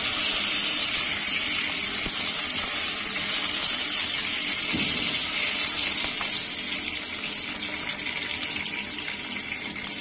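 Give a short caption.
Cooking oil poured into a hot steel kadai over whole bay leaves and spices, sizzling.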